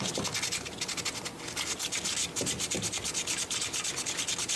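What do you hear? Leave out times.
P400 sandpaper rubbed by hand over a clear 3D-printed plastic part, making a dry, scratchy sound.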